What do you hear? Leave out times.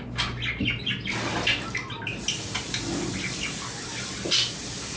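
Sink tap running as a stainless steel mixing bowl is rinsed out, with a few knocks of the bowl against the sink.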